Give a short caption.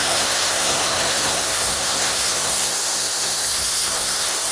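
Steam locomotive 3801, a New South Wales C38-class Pacific, venting steam as it departs: a loud, steady hiss heard from close above the engine.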